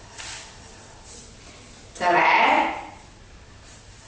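A woman's voice counting "tre" (three) once, about two seconds in, against quiet room tone.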